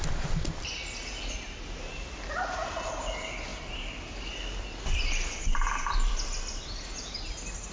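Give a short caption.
Turkey calling.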